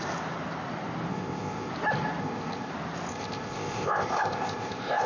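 Short, high animal calls, five of them: one at the start, one about two seconds in, and three close together near the end.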